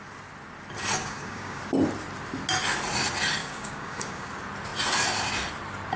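Metal spoon scooping Nutella into cream cheese in a glass mixing bowl and stirring it, in short rasping scrapes against the glass. There is a loud dull knock about two seconds in and a sharp clink a moment later.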